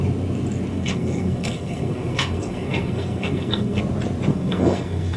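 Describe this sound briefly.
A person chewing a mouthful of rice and vegetables with closed mouth, close to the microphone: faint, scattered small wet mouth clicks over a steady low hum.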